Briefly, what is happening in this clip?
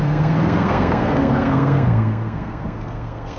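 Lamborghini Urus twin-turbo V8 accelerating hard.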